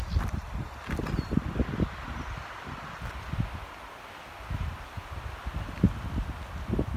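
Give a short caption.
Wind and handling noise on a phone's microphone while it is panned across the view.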